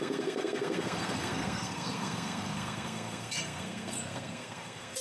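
A motor vehicle's engine running nearby with a quick, even pulse, fading away after about a second into a low hum. There is a short, sharp click just before the end.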